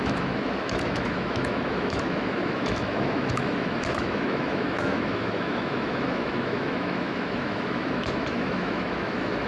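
Computer keyboard keystrokes typed at an irregular pace, with one louder key press about four and a half seconds in, over a steady background hiss.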